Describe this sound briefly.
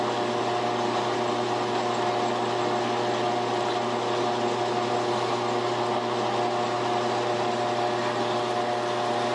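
Metal lathe running steadily with a constant motor hum while a cone-cutting attachment takes a light finishing cut on spinning aluminium round stock.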